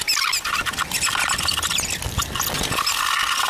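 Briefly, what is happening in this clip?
A hand rubbing wet mud hard into the wood of a beehive box to seal its cracks, making irregular squeaks and scrapes.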